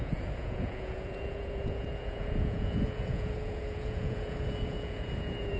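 Electric motor and propeller of an FMS Sbach 342 RC plane flying overhead: a steady whine that settles in about a second in and drops in pitch near the end. Gusts of wind buffet the microphone underneath.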